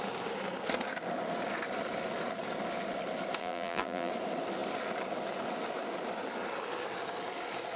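Skateboard wheels rolling fast on an asphalt road: a steady rolling noise, with a couple of sharp clicks.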